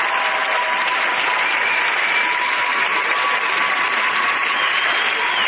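Audience applauding steadily, with a faint steady tone running through the clapping.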